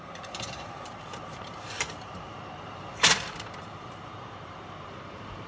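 Metal oven rack with a baking tray being pushed into an oven: a few light clicks, then one sharp metallic clatter about three seconds in, over a steady hum.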